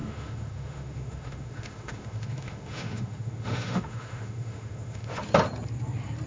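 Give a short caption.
Door of a small stainless-steel gas oven being opened and a metal baking tray pulled out over the rack, giving a few sharp metal clicks and knocks.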